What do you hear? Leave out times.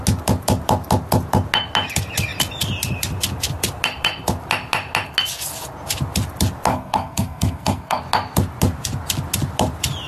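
Stone pestle pounding herbs and chillies in a stone mortar.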